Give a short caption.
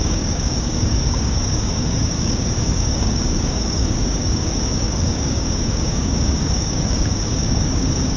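Steady, high-pitched chorus of insects, one unbroken drone, over a faint low rumble.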